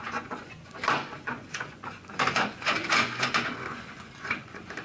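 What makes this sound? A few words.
light fixture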